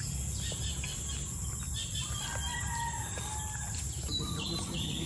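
Roosters crowing, faint and distant at first, then one louder crow near the end, over a steady low rumble.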